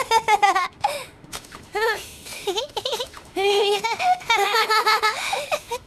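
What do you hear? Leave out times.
Young girls laughing and giggling in high voices.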